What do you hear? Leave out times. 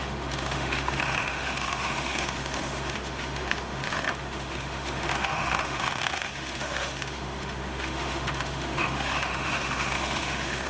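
Hydraulic vertical-spindle stump grinder (Rotor attachment) chewing into a tree stump.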